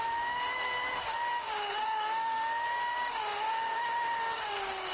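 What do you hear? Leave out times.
Small nitro glow-plug engine of an RC buggy, heard close up from a camera mounted on the car, running at high revs with a steady high whine.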